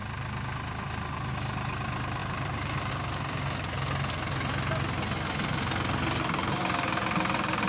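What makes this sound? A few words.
tractor engine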